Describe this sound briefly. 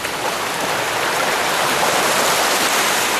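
Ocean waves breaking and washing in.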